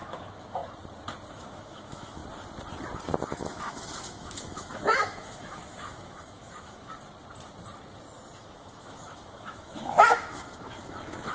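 Small dogs barking a few short times while running, the loudest bark near the end.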